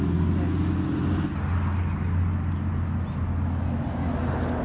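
An engine running steadily with a low, even drone, and a broad rushing noise swelling and fading in the middle.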